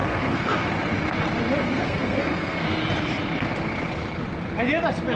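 Steady outdoor street background of traffic-like hum, with faint voices in the distance and a single click about a second in.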